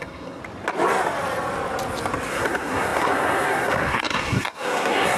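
Skateboard wheels rolling on concrete, growing louder as the rider comes close, with a sharp clack of the board about a second in and another near the end.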